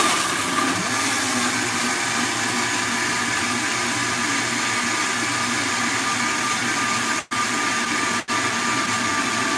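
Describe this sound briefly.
Countertop blender running steadily at high speed, blending ice into lemon concentrate.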